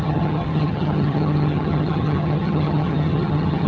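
Ship's engines running with a steady low drone.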